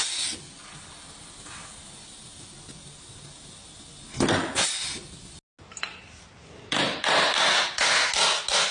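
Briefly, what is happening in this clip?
Hammer blows on metal.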